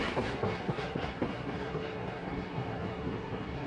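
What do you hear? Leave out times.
Freight train of bogie tank wagons rolling past.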